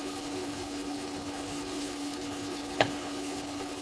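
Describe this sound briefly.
Steady electrical mains hum with several held tones, over faint background hiss.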